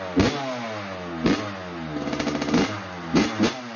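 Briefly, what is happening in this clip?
Kawasaki KX100's two-stroke single-cylinder engine being warmed up.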